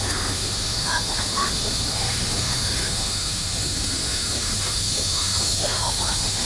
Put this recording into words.
Cicadas cry, Marina Park holiday, hot weather, Vendors selling ice cream, Sony PCM D50+ Soundman OKM II